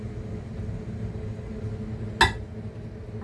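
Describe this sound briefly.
A metal cooking utensil clicking and knocking against a stainless steel pan and a glass baking dish as pieces of boiled pork are lifted out of the cooking liquid and set down. The knocks are sparse.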